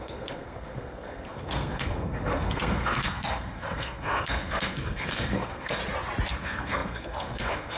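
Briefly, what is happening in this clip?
A puppy and an older dog play-wrestling: faint scuffling with many irregular clicks of claws on a hardwood floor.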